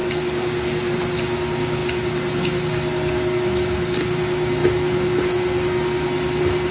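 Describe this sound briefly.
Steady mechanical hum holding one constant tone, with scattered faint clicks and ticks as crispy crab is picked apart by hand and eaten.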